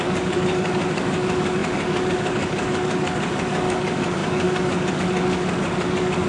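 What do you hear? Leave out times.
Newspaper web printing press running: a steady machine noise with a constant hum.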